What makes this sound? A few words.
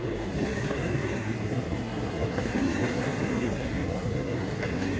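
freight train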